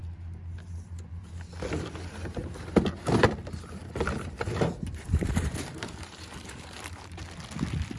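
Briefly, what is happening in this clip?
Handling noise of tool parts and cardboard packaging: irregular knocks, scrapes and rustles, with wind on the microphone.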